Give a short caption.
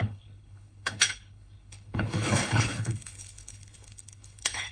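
Metal spoon stirring a soy-sauce and chili-oil dressing in a porcelain bowl, clinking against the bowl's side several times.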